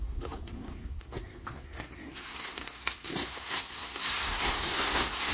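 Dry reed stalks rustling and crackling as an armful is carried and stood against a reed shelter, with footsteps on dry grass. The rustle swells and turns steady about two seconds in.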